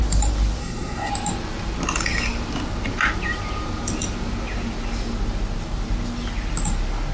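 Scattered faint clicks of a computer mouse and keyboard while working between browser tabs, about six in all, with the sharpest one about three seconds in.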